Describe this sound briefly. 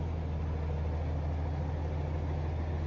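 Peterbilt semi truck's diesel engine idling steadily.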